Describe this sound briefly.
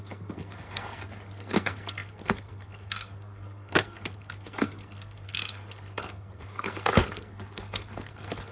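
A taped brown paper parcel being slit with a utility knife and torn open by hand: irregular rips, crinkling and rustling of the paper wrapping. A steady low hum runs underneath.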